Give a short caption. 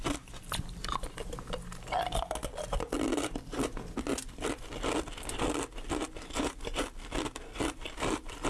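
Close-miked crunching and chewing of frozen basil-seed ice: a dense, continuous run of crisp cracks as the ice pieces are bitten and ground.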